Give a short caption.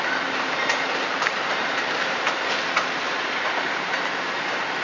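Amtrak passenger train rolling past with a steady rumble, its wheels clicking over rail joints.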